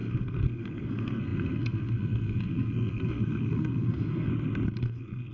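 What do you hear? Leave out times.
Steady rumble of a mountain bike rolling fast over a dirt singletrack, with wind on the microphone and scattered small knocks and rattles from the trail.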